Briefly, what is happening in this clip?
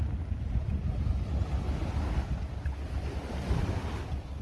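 Wind buffeting the microphone over small waves washing onto a sandy shore.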